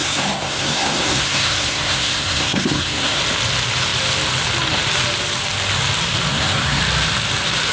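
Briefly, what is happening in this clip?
Diced pineapple, bell pepper, tomato and onion sizzling steadily in a hot wok while being stirred with a wooden spatula.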